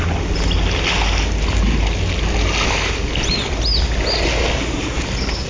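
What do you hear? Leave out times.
Wind buffeting the phone's microphone, a steady low rumble over outdoor ambience.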